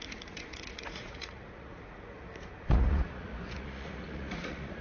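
Light clicks and handling taps, then a heavy low thump about three seconds in as a door with a lever handle is pushed open.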